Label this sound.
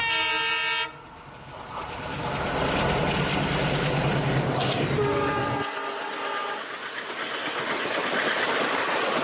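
diesel train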